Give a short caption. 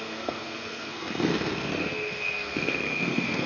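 Hand-held electric mixer running steadily with a whine, its beaters whisking cake batter as flour is worked in.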